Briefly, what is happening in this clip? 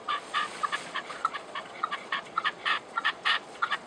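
Red-legged partridge calling.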